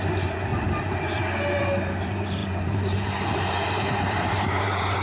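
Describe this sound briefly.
Hitachi wheeled excavator's diesel engine running steadily as it works, a constant low hum.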